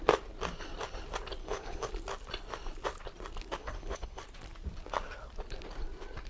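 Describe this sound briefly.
A person biting and chewing roast chicken and raw vegetables, with many small crisp crunches.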